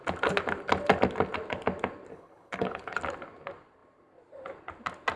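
Quick, irregular taps and knocks of small plastic Littlest Pet Shop toy figures being bounced on a countertop by sticks held from above. A dense run of taps lasts about two seconds, then comes a short pause and another run, then a few scattered taps near the end.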